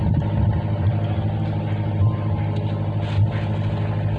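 A motor engine droning steadily at an even speed, with a few soft knocks partway through.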